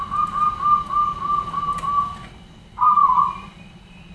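Zebra dove (perkutut) cooing: a run of short, evenly spaced notes, about four a second, that stops about two and a half seconds in. Half a second later a louder note opens the next phrase.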